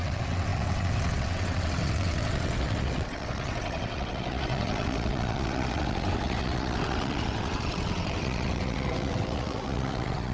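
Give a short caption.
Mahindra Yuvo 585 4WD tractor's 50 hp direct-injection diesel engine running steadily under load as it pulls a rotary tiller through wet paddy mud.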